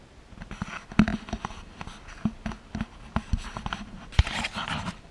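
Irregular knocks and clicks with short rustling, splashy patches, starting about half a second in: a paddle and gear knocking against a plastic kayak while it is paddled.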